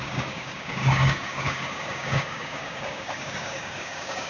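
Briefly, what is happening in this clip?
Semi trucks passing on the street.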